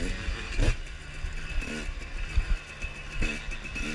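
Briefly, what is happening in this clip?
Two-stroke Suzuki RM motocross bike's engine revving up hard several times in quick succession, heard from on the bike with wind rush.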